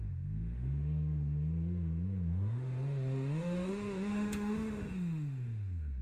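Yamaha YXZ1000R side-by-side's three-cylinder engine revving under load as it climbs over rocks, its pitch rising through the middle and falling away near the end, with a single sharp click about two-thirds of the way in.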